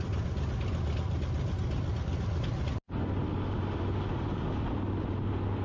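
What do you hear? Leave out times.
Harley-Davidson Fat Boy V-twin engine running steadily under a rider with road noise, heard from the bike itself.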